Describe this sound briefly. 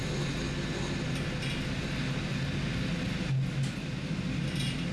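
Diesel engine of an ALn 668 railcar running steadily under way, heard from inside the passenger cabin, with the rumble of the wheels on the rails and scattered clicks and clatter from the track.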